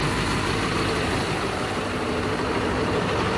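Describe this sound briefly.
Scania R tipper truck's diesel engine idling steadily.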